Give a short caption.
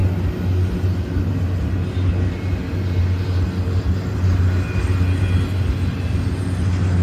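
Double-stack container train rolling past at close range.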